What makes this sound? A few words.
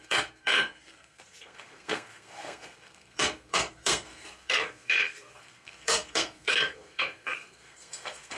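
blacksmith hammer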